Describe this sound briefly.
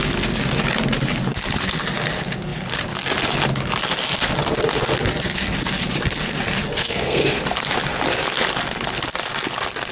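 Clear plastic zip bags of diamond-painting drills crinkling as they are handled and gathered up off a film-covered canvas.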